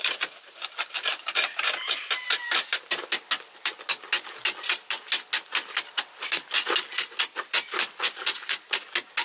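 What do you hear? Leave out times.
Hand hoes chopping and scraping into a hard, dry clay wall: many sharp strikes from two diggers working at once.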